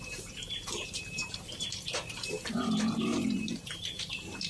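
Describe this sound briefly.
Native pig weanlings grunting now and then.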